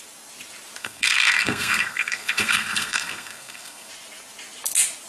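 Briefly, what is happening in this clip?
Dry peanut shells cracked open by hand: irregular sharp snaps and crackles.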